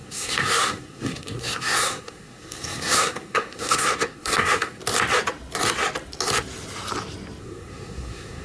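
Kitchen knife cutting a red bell pepper into strips and dice on a wooden cutting board: about a dozen irregular cutting strokes, each one the blade passing through the pepper and meeting the board. They stop about seven seconds in.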